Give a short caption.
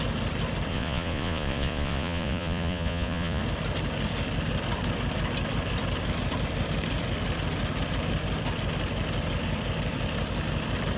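Wood lathe motor running steadily, spinning a wooden rolling pin, with a scraping hiss that comes and goes as a tool is pressed against the turning wood.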